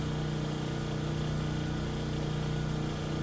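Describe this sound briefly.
Westinghouse 14,500-watt portable generator running steadily at constant speed, a continuous engine drone with a steady hum.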